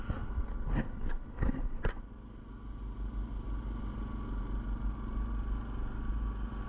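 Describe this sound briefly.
Walk-behind airless line-striping machine: its small gas engine runs steadily under a hiss of paint spraying.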